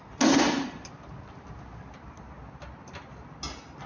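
Handling clicks at an open electrical combiner box: one loud knock about half a second in, then scattered light ticks.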